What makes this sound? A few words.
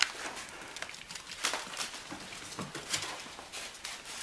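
wrapping paper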